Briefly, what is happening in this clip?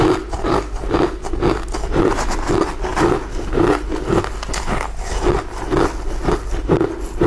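Close-miked crunching and chewing of a mouthful of sweetened, coloured crushed ice.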